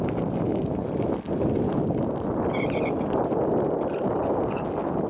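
Bicycle tyres rolling over a gravel road: a steady crunching rattle of many small clicks. A brief high chirp of a few quick pulses cuts in about three seconds in.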